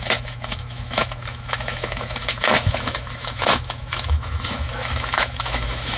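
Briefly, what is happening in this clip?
A plastic shipping mailer being cut and torn open, the plastic crinkling and rustling with scattered sharp snaps.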